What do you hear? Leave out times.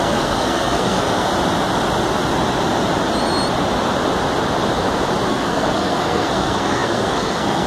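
Steady rush of a rocky river's water tumbling over boulders and a dam spillway, an even, unbroken noise.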